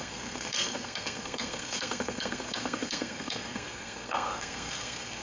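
Columbia BC Higham amplifier cylinder phonograph giving a run of sharp ticks, about two or three a second, for about three seconds, then a single click about a second later.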